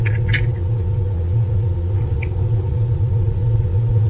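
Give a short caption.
Stray kittens eating from a food bowl: scattered runs of small crisp clicks as they chew.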